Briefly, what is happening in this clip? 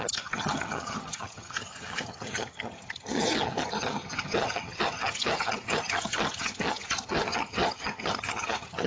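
Close-miked wet food sounds from jajang ramyeon, noodles in black bean sauce: repeated short bursts of liquid, squelching noise.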